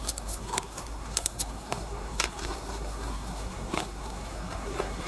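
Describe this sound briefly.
Close-up eating sounds: a man biting and chewing crisp raw vegetables, with many crunches and wet mouth clicks throughout.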